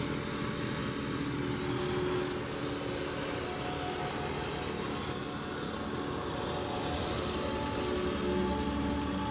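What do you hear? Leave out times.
Ford LTD Country Squire's V8 engine idling steadily, heard with the hood open, over a steady hiss.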